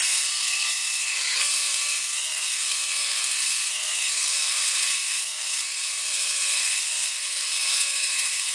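Cordless drill spinning a flexible ball hone inside a lightly oiled cylinder bore of a Land Rover 300Tdi engine, deglazing the bore. A steady motor whine with a scratchy hiss from the abrasive stones, its pitch wavering slightly every second or two as the hone is worked up and down.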